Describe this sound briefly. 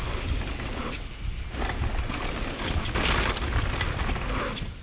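Wind buffeting the camera's microphone during a fast mountain-bike descent, with tyre noise on packed dirt and knocks and rattles from the bike over jumps and berms.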